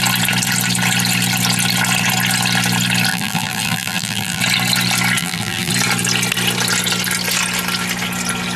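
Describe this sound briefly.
Turtle-tank water filter running: a steady rush of splashing, bubbling water over a low motor hum.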